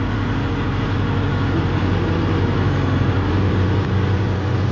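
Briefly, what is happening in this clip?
Steady motor-vehicle engine hum with road traffic noise.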